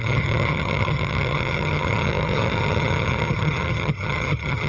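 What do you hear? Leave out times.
Racing kart engine running at speed, heard from on board.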